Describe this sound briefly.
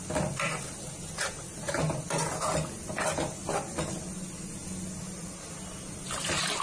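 Metal ladle scraping and knocking against a metal kadai while stirring thick curry masala.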